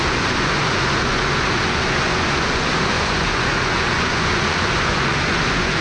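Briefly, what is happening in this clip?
Cessna 150's four-cylinder Continental O-200 engine and propeller running steadily in cruise flight, with a constant rush of airflow, heard from a camera mounted outside under the wing.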